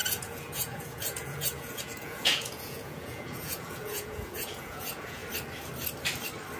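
Scissors snipping through blouse fabric, a run of faint, crisp snips with one louder snip about two and a half seconds in.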